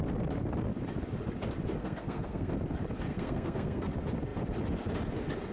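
Railway carriage running along the track, heard from on board: a steady rumble of wheels on rail with many sharp clicks and knocks scattered through it.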